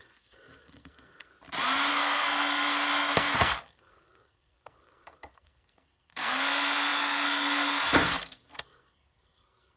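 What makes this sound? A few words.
power drill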